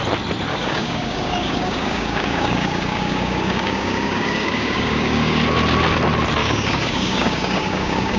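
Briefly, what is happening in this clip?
Go-kart engines running hard, heard from on board a kart: the engine note climbs slowly.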